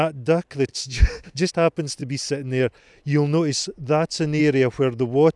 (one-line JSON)
{"title": "Kelso, Scottish Borders, UK - Tweed angler - Ronnie Glass", "date": "2013-04-25 19:46:00", "description": "Angler describes how to 'read' the River Tweed for fishing. Ronnie Glass from Kelso is a Scottish National Trout Fly Fishing Champion. We stood under Kelso Old Bridge with drizzle in the air, as he explained the river seam and why fish and fishermen like rain. AKG condensor mic (early experiment!) and Zoom H4N.", "latitude": "55.60", "longitude": "-2.43", "altitude": "34", "timezone": "Europe/London"}